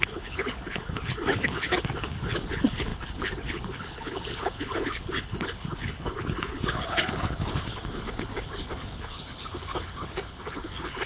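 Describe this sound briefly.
A large flock of mallards quacking and calling, with many short overlapping calls.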